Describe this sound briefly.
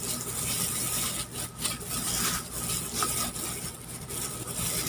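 Soft, irregular handling sounds of a raw squid being stuffed by hand with chopped tomato, onion and ginger: small taps and rustles over a steady hiss and a faint high hum.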